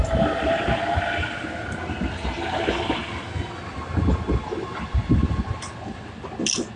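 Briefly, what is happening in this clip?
E257 series limited express electric train running past and away, its wheels clacking over rail joints.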